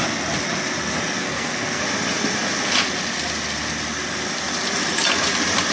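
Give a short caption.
Halla 130W wheeled excavator's diesel engine running under hydraulic load while it digs and loads soil. Irregular knocks and clatters come as the bucket scrapes and dumps earth into a steel tractor trolley.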